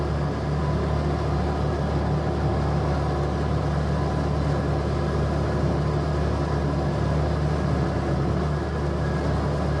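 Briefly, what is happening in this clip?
Perkins three-cylinder diesel of a 1998 Ransomes Frontline 728D front mower running steadily as the mower drives through tall grass with the deck cutting.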